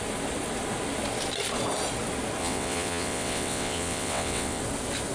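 Chicken pakoras sizzling in hot oil while a wire-mesh skimmer scoops them out. The skimmer clinks sharply against the pan about a second in, and knocks lightly a few more times after.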